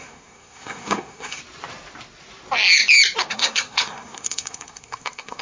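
Young Cape parrot giving two short, loud squawky chirps about two and a half seconds in, followed by a run of quick clicks.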